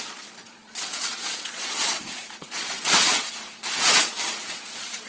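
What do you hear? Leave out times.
Clear plastic wrapping rustling and crinkling in several short bursts as it is pulled off a rifle.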